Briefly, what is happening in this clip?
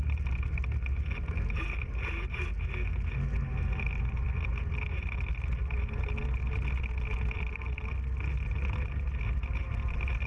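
ATV engine running steadily under way, picked up by a camera mounted on the quad, over a heavy low rumble.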